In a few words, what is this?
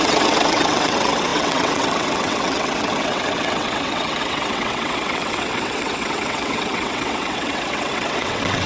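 truck engine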